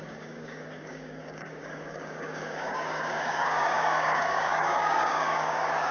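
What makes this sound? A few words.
applause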